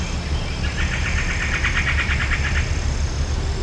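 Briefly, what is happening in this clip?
Steady high-pitched insect buzzing over a low rumble.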